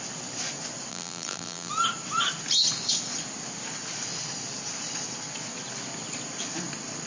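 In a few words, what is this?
animal calls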